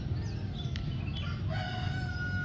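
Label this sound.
rooster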